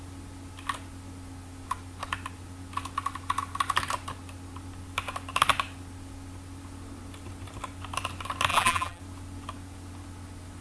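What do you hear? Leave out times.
Typing on a computer keyboard: bursts of rapid keystrokes with short pauses between them, over a steady low hum.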